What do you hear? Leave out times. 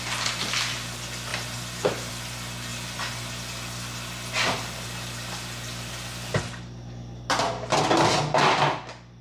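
Kitchen handling sounds while a pan is fetched: scattered knocks and rustling.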